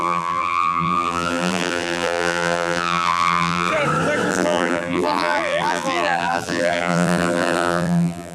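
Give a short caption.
Fox-body Ford Mustang GT's V8 revving hard as the car spins donuts, the rear tyres squealing and skidding.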